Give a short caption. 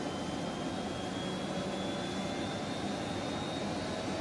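F-35 Lightning II's Pratt & Whitney F135 jet engine running on the ground: a steady rush of noise with a high whine.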